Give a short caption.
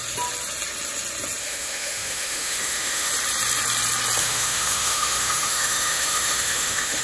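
Onions, red pepper, sherry vinegar and tomato paste sizzling in a hot pan.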